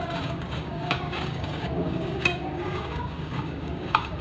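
A knife sawing through the crisp, oven-toasted crust of a sandwich: a steady crunchy crackle with a few sharp cracks.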